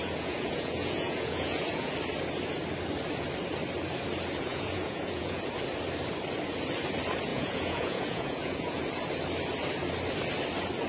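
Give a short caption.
Steady low drone of a boat's engine under a constant rush of wind and water.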